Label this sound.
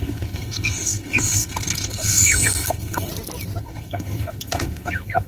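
gamebird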